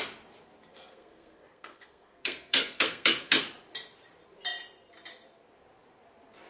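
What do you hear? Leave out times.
Thin carbon-steel tubes of a collapsible wardrobe frame clanking against each other.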